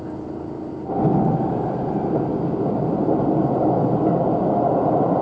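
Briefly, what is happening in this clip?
Running noise of an express train in motion, heard from inside the car.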